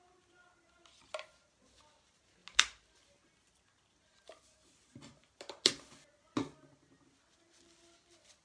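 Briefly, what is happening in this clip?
Sharp clicks and taps from handling a plastic bottle of nail polish remover and a paper tissue while taking polish off fingernails. The taps are spread out.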